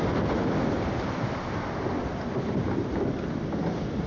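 Rushing whitewash of breaking surf around a surf boat as it pushes through a wave, mixed with wind buffeting the microphone. The noise is loudest in the first second, then steady.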